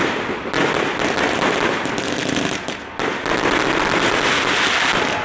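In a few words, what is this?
fireworks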